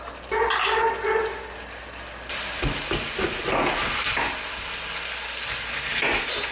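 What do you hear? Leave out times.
Kitchen cooking sounds: a wooden spatula stirring and tapping in a frying pan of sauce.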